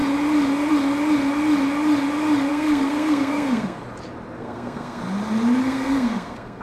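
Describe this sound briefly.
Countertop blender motor blending pine needles in hot water.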